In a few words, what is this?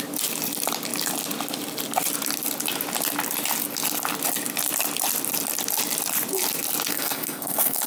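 slime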